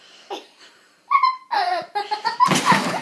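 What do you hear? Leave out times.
People laughing hard in two long runs of rapid bursts.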